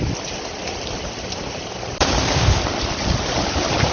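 Wind rumbling on the microphone in the rain. About two seconds in, a sudden jump to a louder, steady hiss of heavy rain.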